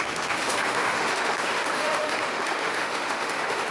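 Audience applauding, many hands clapping at once; it starts abruptly just after the opening and keeps on at an even level.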